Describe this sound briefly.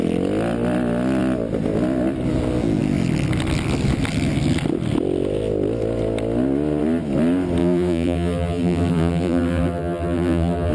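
Off-road motorcycle engine heard up close from the bike itself, revving up and dropping back again and again as the rider accelerates, shifts gears and backs off through the turns of a stubble-field motocross course.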